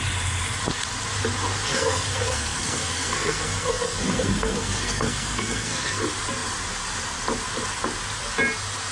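Tomato and green-chilli masala sizzling in oil in a pot as a wooden spoon stirs it, with irregular light knocks and scrapes of the spoon against the pot. The sound drops out briefly just before the end.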